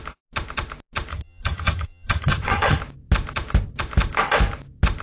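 Rapid keyboard typing: sharp key clicks, often in quick pairs, turning denser with heavier thudding keystrokes from about two seconds in.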